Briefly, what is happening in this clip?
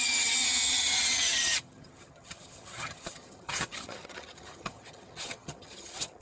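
Cordless DeWalt drill running under load as it drives a carbide traction stud into a rubber skid-steer track block.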